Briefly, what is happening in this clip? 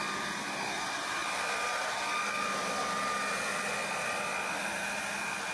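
Short scraping strokes of a putty knife on a table edge.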